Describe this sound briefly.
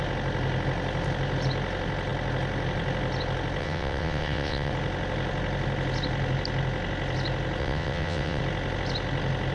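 A steady engine hum, like a motor idling, running unchanged throughout.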